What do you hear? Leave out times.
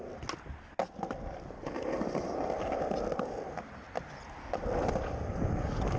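Skateboard wheels rolling, with several sharp clacks of the board popping and landing during basic warm-up tricks.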